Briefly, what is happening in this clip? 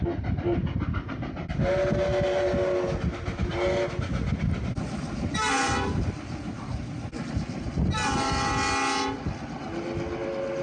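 Train horns from several different trains, edited one after another.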